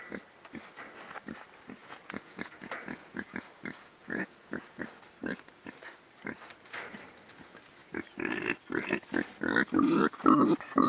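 Young wild boars grunting in a quick series of short sounds, getting louder and longer in the last few seconds.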